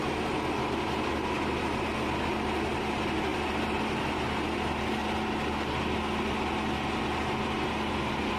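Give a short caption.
Asphalt paver finisher's diesel engine running steadily, a constant drone, with a few faint clicks.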